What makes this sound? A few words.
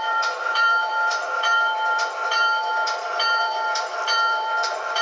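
model train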